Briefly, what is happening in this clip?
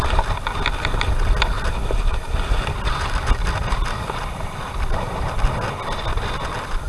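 Rumbling, clattering handling noise from a chest-mounted action camera jostled as its wearer moves.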